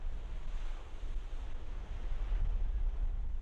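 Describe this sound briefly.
Small waves breaking and washing up a sandy lake shore.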